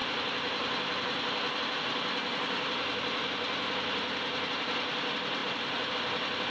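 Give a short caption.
Four-servo single paper-straw packing machine running, a steady, even mechanical noise with a constant hum under it.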